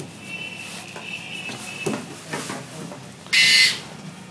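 A small electric motor whirs briefly for about half a second, three and a half seconds in. Before it there is a faint high hum and a few light clicks.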